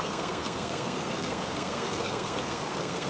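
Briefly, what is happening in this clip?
A pot of water boiling steadily with cauliflower florets in it, a continuous even bubbling.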